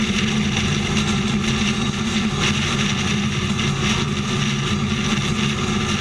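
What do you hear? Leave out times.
Motorcycle engine running at a steady highway cruising speed, heard from on board the bike, with constant wind and road noise and no change in revs.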